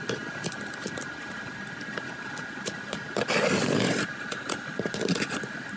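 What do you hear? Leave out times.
Craft knife cutting and scraping through packing tape on a cardboard shipping box, with tape tearing and cardboard rustling in short irregular bursts and sharp clicks.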